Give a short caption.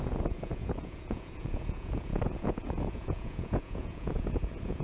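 Wind buffeting the microphone of a moving Bajaj Pulsar 150 motorcycle, a loud, uneven rushing, with the bike's single-cylinder engine running underneath.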